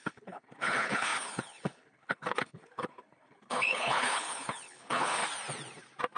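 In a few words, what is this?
electric drill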